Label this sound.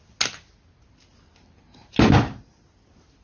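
impact wrench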